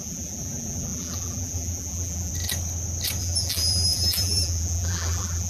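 Four sharp metallic clicks about half a second apart from a brass Zippo Slim lighter being handled; the last two ring briefly. A steady high insect trill runs underneath.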